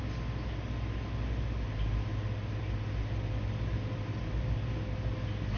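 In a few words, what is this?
machine hum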